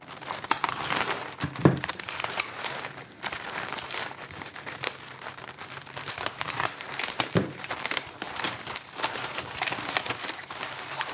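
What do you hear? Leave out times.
Plastic packaging and anti-static bags crinkling and crackling as a parcel of parts is unwrapped and handled.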